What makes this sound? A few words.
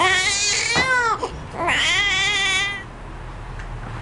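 crying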